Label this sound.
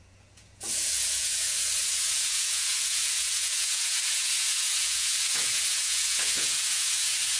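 frying meat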